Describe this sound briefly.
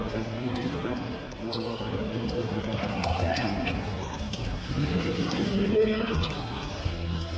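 A football being kicked and bouncing on a sports hall floor in short sharp knocks.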